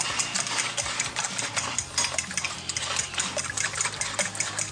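Fork beating eggs and cream in a ceramic bowl: rapid, irregular clicks of the tines against the bowl with a wet slosh, over a steady low hum.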